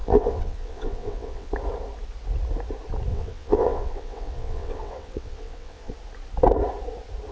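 Muffled sound of water heard from underwater: a steady low rumble with gurgling surges every second or two and a few faint clicks.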